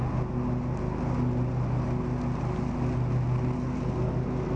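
Riding lawn mower engine running steadily as the mower drives along.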